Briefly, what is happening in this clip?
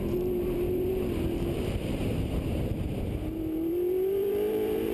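Audi R8's mid-mounted V8 FSI engine revving up and down repeatedly under load, its pitch rising and falling again and again.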